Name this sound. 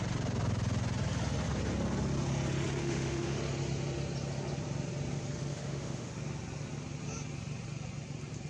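vehicle engine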